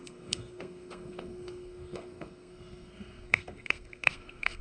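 Pump spray bottle of crab-scent fish attractant squirted onto a shrimp lure: a quick run of about five short sprays starting three and a half seconds in, over a steady low hum.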